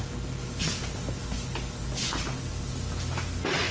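Stacked plastic weight buckets being lifted off a glass railing panel: a few short scrapes and knocks, the loudest and sharpest near the end, over a low steady hum.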